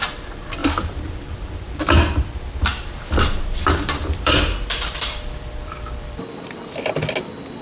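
Arbor press and Dzus fastener hardware clicking and clanking as a stud and grommet are pressed into an aluminium cowling panel, with two louder knocks about two and four and a half seconds in. A few lighter metal clicks follow near the end.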